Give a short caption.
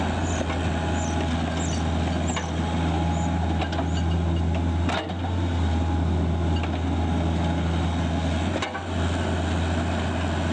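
Bobcat 331G mini excavator's diesel engine running steadily under load as the machine travels on its rubber tracks.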